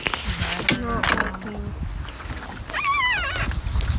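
Sharp knocks against a small fishing boat as a fish is reeled in, over a low rumble of wind and water. Near the end comes a short vocal sound that wavers and falls in pitch.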